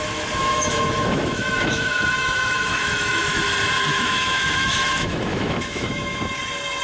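ScotRail Class 385 electric multiple unit pulling in along the platform, its wheels rumbling on the rails under several steady whining tones from its electric traction equipment. One of the whines falls in pitch near the end as the train slows.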